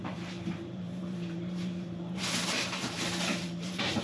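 A refrigerator door being handled: a brief rustle with a knock in the second half, then a sharp click near the end as the door shuts. A steady low hum runs underneath.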